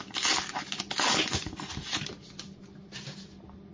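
Paper trading cards being handled and slid against one another: a few short rustles in the first two seconds, the loudest about a second in, then one faint one a little after three seconds.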